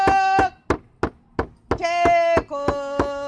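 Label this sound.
singing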